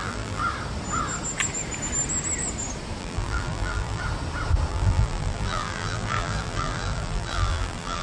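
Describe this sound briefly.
Birds calling.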